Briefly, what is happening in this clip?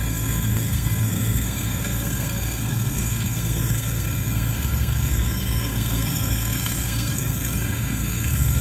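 Glassworking bench torch burning steadily: an even hiss over a low rumble.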